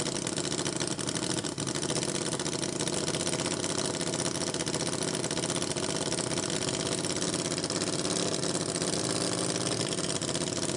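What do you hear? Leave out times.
Miniature V4 model engine running under its own power on its first run, steadily.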